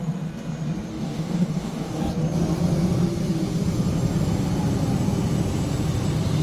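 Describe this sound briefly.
Log truck's hydraulic knuckle-boom loader working while it unloads logs: the engine runs steadily under load, with hydraulic whine rising and falling in pitch as the boom and grapple move. A few short knocks come from the logs being dropped onto the pile.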